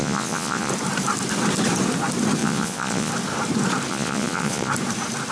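A team of sled dogs running on a snowy trail, their paws padding in a quick uneven rhythm while the sled slides along behind them.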